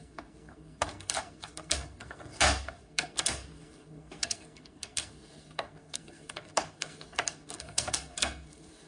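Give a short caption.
Screwdriver tip tapping and scraping against the steel face of a snapped anti-snap euro cylinder: a run of irregular metal clicks and taps.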